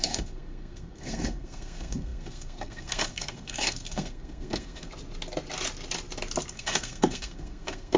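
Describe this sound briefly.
Plastic wrapping crinkling and tearing as boxes and packs of trading cards are opened by hand, in irregular rustles with small clicks and taps.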